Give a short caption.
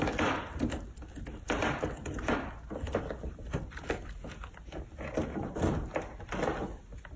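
Gloved fingers rubbing and pressing along plastic film over a wet carbon fiber and resin layup.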